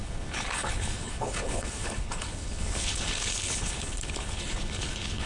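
A picture-book page being turned by hand: faint paper rustling with a few light taps of fingers on the page.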